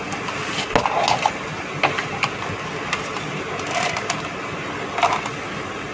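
Plastic parts of an LED ring light and its desk stand clicking and knocking as they are handled and fitted together. One sharp, loud click comes about half a second in, followed by scattered lighter clicks and taps.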